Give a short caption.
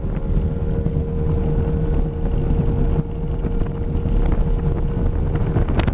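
Ride aboard a 21-foot Liberator tunnel-hull speedboat with a Mercury 300XS outboard.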